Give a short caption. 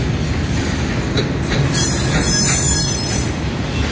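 Freight train wagons rolling past with a steady low rumble.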